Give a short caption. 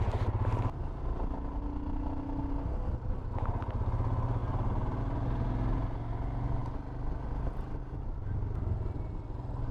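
Royal Enfield Himalayan's single-cylinder engine running under way, its note shifting a few times with throttle and gear changes.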